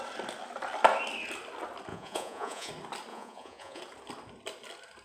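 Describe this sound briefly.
A few small plastic clicks.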